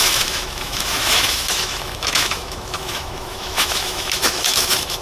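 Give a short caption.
Footsteps crunching through dry fallen leaves on a forest floor, with short sharp cracks of twigs and dead branches breaking underfoot at irregular moments.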